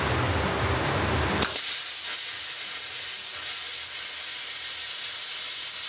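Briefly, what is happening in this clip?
A low rushing noise.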